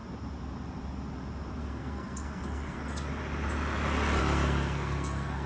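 A road vehicle passing: a low rumble that swells to a peak about four and a half seconds in and then fades, over steady low background noise.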